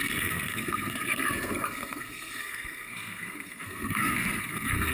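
Scuba regulator exhaust bubbles rising underwater as a diver breathes out, in two bursts of bubbling: one for about the first two seconds, another starting about four seconds in.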